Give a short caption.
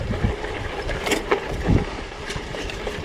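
Gravel bike on 700x38c tyres riding over rough, rocky ground: a continuous crunch of tyres on stones with irregular knocks and rattles from the bike as it hits rocks.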